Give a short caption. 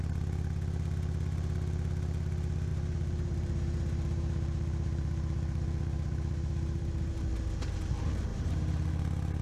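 Motorcycle engine running steadily on the road, with a continuous rush of ride noise.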